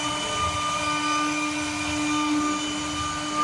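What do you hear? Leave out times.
MT1530 double-spindle CNC router with its spindles running and its bits routing a wooden slab: a loud, steady whine of several held tones over the rasp of the cut.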